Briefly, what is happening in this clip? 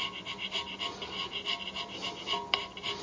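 Carbide hand scraper cutting turcite bearing strips on a milling machine saddle.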